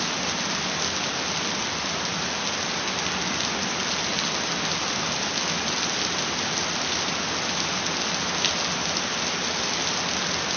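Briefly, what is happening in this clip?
Gentle rain falling steadily: an even, high hiss flecked with the ticks of single drops.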